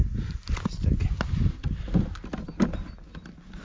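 Camera handling noise: irregular knocks and rustling on the microphone as the camera is picked up and turned around. It grows quieter in the last second or so.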